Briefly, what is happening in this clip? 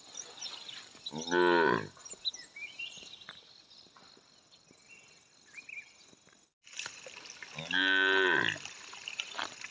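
Cattle mooing.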